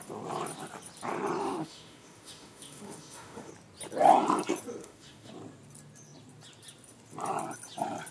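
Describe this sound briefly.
Two dogs growling at each other in rough play, in several separate bursts.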